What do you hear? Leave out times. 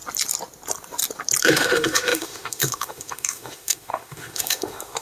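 Close-miked chewing of egg curry and rice eaten by hand: a steady run of wet mouth clicks and lip smacks.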